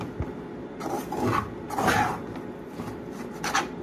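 Metal spoon stirring and scraping flour mixed with fried pork fat around a metal frying pan: a run of irregular, gritty scraping strokes.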